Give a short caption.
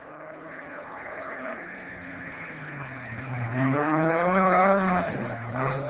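Rally car engine at full throttle, the pitch climbing and dropping repeatedly as it revs and shifts gears.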